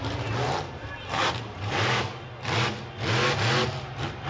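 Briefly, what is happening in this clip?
Monster truck engine revving hard during a freestyle run.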